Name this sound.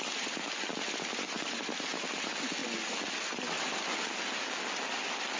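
rain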